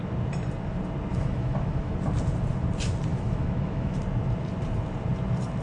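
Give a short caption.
Steady low drone of ship's machinery with a faint steady tone, broken by a handful of sharp clicks and knocks.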